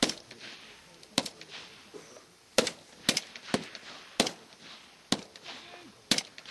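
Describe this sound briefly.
Military rifles fired in single shots by a section lying prone, laying down suppressive fire.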